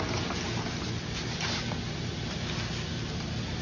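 Workshop room noise: a steady low hum with a few faint clicks near the start and around the middle.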